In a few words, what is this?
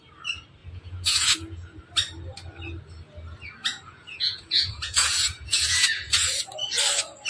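spray can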